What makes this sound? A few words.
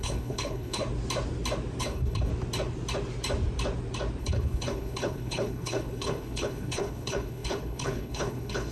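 ticking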